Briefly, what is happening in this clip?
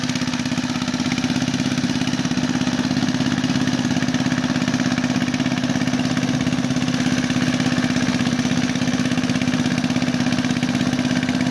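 Engine of a walk-behind mud boat tiller running steadily under load as it works a flooded rice paddy.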